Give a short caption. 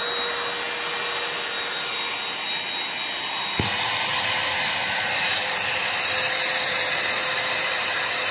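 Shark CH963AMZ cordless handheld vacuum running steadily, a high motor whine over rushing suction air.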